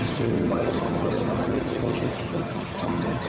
Garni, Arménie - Garni temple
Tourists, visiting the very old Garni temple.